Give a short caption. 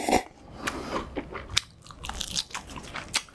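Close-miked eating: crisp bites and crunching into crispy roasted meat.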